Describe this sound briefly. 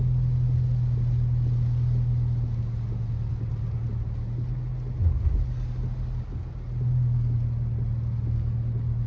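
Car driving on a rain-soaked road, heard from inside the cabin: a steady low engine hum with road noise from the tyres on the wet pavement.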